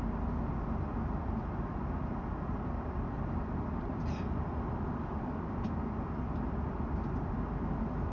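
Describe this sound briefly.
Steady cabin drone of an Airbus A330-300 in flight: engine and airflow noise, even throughout.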